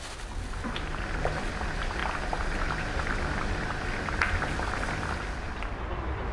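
Dry cumin seeds pouring from a bag into a plastic tub: a light, scattered patter of small ticks over a steady low hum.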